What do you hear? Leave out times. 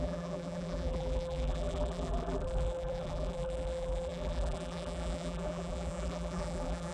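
FPV quadcopter's motors and propellers whining at a steady pitch in flight.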